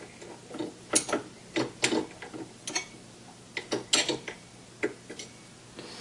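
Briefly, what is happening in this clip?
Irregular small metallic clicks and taps of hand assembly on a 3D printer's aluminium frame, as M4 screws and an Allen key are handled and turned.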